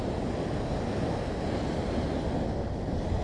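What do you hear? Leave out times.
Ocean surf breaking and washing against a rocky shore, a steady heavy rushing noise, with wind buffeting the microphone.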